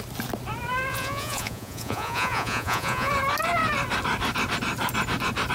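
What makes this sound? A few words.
puppy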